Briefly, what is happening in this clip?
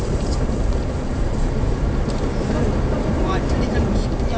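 Steady low rumble of a car's engine and tyres on the road, heard from inside the cabin while driving, with faint voices in the background.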